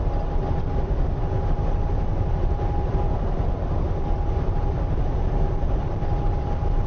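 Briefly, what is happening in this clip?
Semi truck cruising at highway speed, heard from inside the cab: a steady low engine drone and road rumble with a thin steady whine over it.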